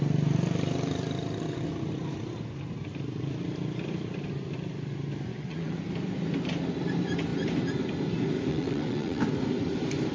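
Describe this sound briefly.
Steady street-traffic din of motorcycle and vehicle engines.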